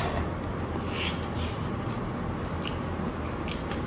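A person biting into and chewing a crispy spinach-coated chicken drumstick: one sharp crunch just after the start, then a few faint crackles of chewing over a low steady hum.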